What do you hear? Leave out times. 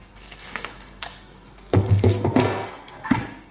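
Plastic food storage containers and their snap-on lids handled on a wooden table: irregular knocks and thuds of plastic on plastic and on wood.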